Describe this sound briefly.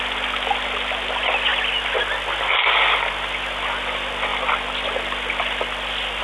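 Elephants moving in wet mud and shallow water.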